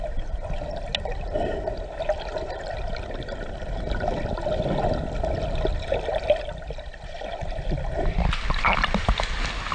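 Sea water heard from under the surface, a muffled wash with bubbles as a swimmer fins through a shallow rocky cave passage. About eight seconds in it opens into clearer, sharper splashing as the surface is broken.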